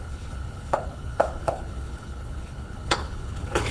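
A few sharp clicks and taps from an oil pan bolt and the tool on it as the bolt is worked loose. There are three quick clicks in the first two seconds and two more near the end, over a steady low hum.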